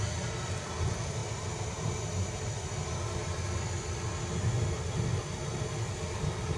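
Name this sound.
oil burner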